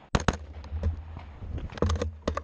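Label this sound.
rifle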